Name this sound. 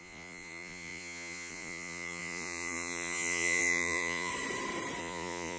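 train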